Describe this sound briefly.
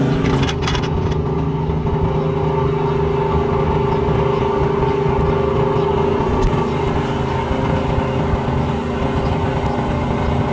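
A motor running steadily with an even drone.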